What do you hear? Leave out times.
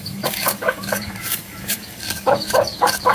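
Quick repeated scraping of curved hand blades against small roots as they are peeled, stroke after stroke, with chickens clucking.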